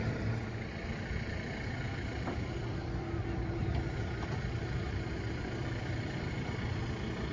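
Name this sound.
outboard engine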